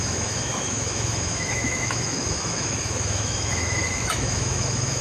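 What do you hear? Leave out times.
Insects chirring steadily in a high, continuous trill.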